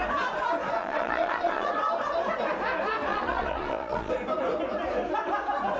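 Live audience laughing in a long, continuous wave after a joke's punchline.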